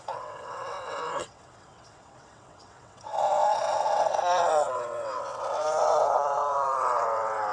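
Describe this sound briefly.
Tiger roaring in two bouts.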